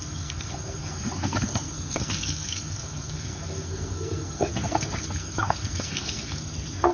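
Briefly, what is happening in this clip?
Tap water running into and over a glass laboratory bottle as it is rinsed out in a sink, a steady splashing hiss with a few brief knocks.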